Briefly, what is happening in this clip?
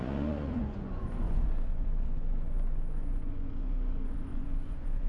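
Volvo B7TL double-decker bus's six-cylinder diesel heard from inside the upper deck. It slows with a falling pitch.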